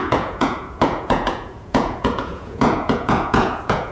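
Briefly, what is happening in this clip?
Chalk tapping and scratching on a chalkboard as a line of words is written.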